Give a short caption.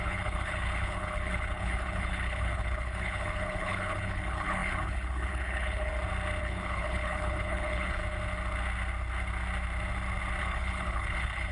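31 hp Mud Buddy Hyperdrive surface-drive mud motor running steadily at cruising speed, heard from on board, with water rushing along the hull.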